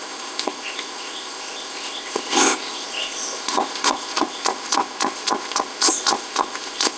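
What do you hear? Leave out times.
Cleaver knocking on a wooden chopping board: single slow cuts through sausages.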